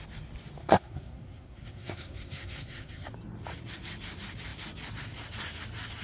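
Dachshund digging in damp sand, a continuous run of quick scraping and rasping strokes as it paws and noses into the hole. A sharp knock stands out about half a second in.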